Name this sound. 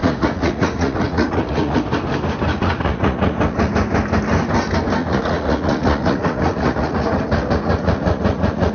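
grizzly feeder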